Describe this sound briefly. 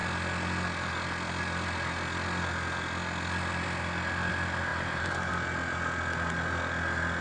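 Vehicle engine running steadily, heard from inside the moving vehicle along with road noise.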